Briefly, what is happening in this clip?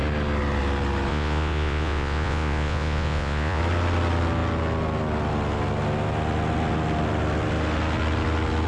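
Paramotor engine and propeller running in flight, heard close up from the pilot's frame, with wind noise.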